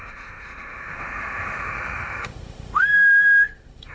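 Steady band of hiss from the radio that cuts off about two and a half seconds in. Then a person whistles a single note into the microphone, sliding up and held level for under a second, as a makeshift test tone to drive the Icom IC-7000's single-sideband transmit output.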